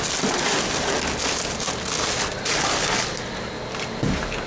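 Tissue paper and kraft paper wrap rustling and crinkling as small paperboard soap boxes are pressed and shuffled into place in a shipping box, with a few sharp taps of the boxes near the end.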